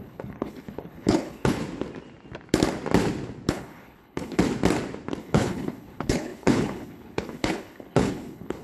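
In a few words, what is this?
firework cake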